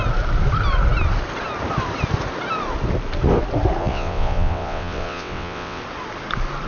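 Seabirds giving many short, high, falling calls over the sound of wind and sea water around a small boat. A heavy low rumble of wind on the microphone eases off about a second in.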